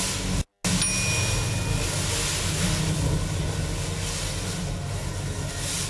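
Clear plastic hair-cutting cape rustling as it is draped over a seated customer, over a steady low hum. The sound drops out briefly about half a second in, and just after it a single bright ding rings for about a second.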